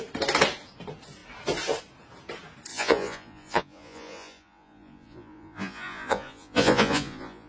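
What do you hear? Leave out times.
Household items being handled.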